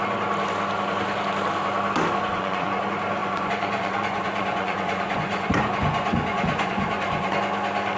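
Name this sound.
motor hum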